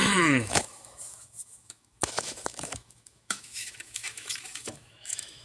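Plastic packaging wrap crinkling and rustling inside a cardboard box, with scattered sharp crackles and light knocks as the contents are handled.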